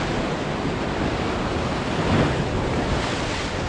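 Ocean surf breaking and washing over jetty boulders, with wind on the microphone. The wash swells a little over two seconds in and again later as waves hit the rocks.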